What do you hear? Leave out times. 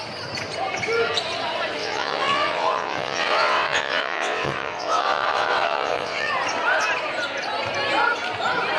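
Basketball being dribbled on a hardwood gym floor.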